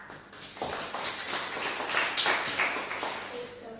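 A small audience clapping by hand. It starts suddenly, is fullest about two seconds in, and dies away near the end.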